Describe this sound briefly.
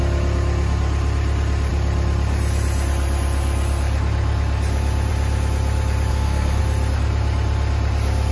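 Kubota loader's diesel engine running steadily while the loader arm is worked through its travel on the hydraulics. The engine note shifts a few times as the hydraulics take load, showing the rebuilt arm pins and bosses moving freely.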